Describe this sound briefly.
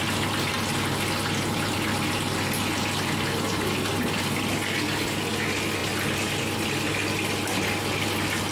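Steady watery rushing noise over a low steady hum.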